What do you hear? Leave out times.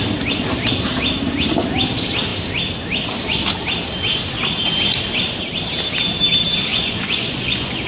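Outdoor ambience.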